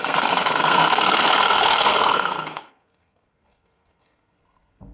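Black domestic sewing machine stitching at speed, a rapid needle-and-feed clatter for about three seconds that then stops, followed by a few faint clicks. It is sewing a fabric casing over elastic in a trouser waistband.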